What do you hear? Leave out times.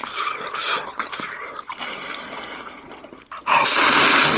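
Close-miked slurping of soupy instant ramyeon noodles.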